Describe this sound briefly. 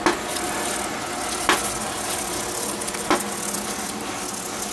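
A metal pick scraping and clicking against a threaded metal part of an old Blackhawk hydraulic bottle jack as caked grime is dug out, in scattered sharp clicks.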